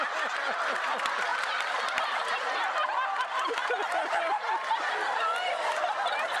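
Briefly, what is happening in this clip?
Large audience laughing loudly, many voices at once.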